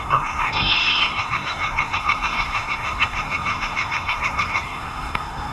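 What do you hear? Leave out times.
Marsh birdsong.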